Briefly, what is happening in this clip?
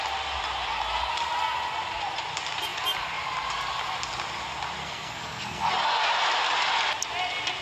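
Arena crowd noise at a badminton match.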